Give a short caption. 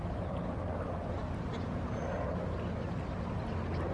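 Pond ambience: a steady low rumble with faint waterfowl calls over it.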